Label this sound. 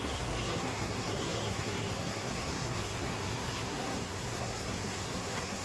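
rain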